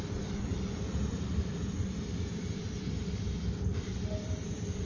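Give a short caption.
Aerosol spray-paint can hissing as paint is sprayed onto a wall in long passes.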